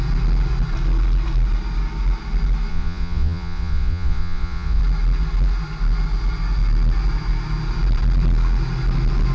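Kawasaki ZX-6R's inline-four engine running steadily while riding, under heavy wind rumble on the bike-mounted microphone.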